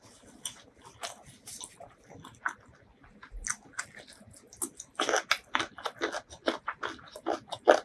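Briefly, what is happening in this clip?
Close-miked mouth sounds of a person chewing a mouthful of spicy duck curry and rice.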